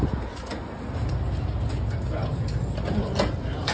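A steady low rumble sets in about a second in, with handling noise from a phone carried while walking and a few light clicks near the end.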